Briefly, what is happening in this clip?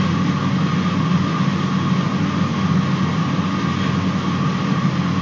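Steady background hum and hiss, with a low drone and a fainter higher steady tone, unchanging and with no other sound.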